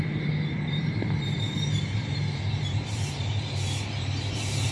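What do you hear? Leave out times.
NJ Transit Bombardier ALP-45DP dual-mode locomotive running on diesel, a steady low engine hum, as its passenger train rolls slowly alongside.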